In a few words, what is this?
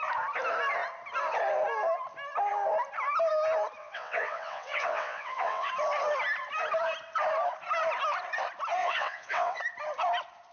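beagle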